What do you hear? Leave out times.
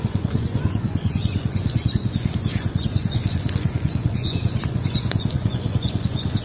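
Outdoor ambience.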